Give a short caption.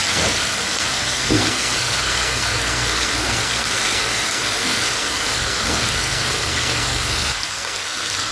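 Boneless chicken pieces sizzling steadily in hot oil on a tawa, with a wooden spatula stirring and scraping through them a few times.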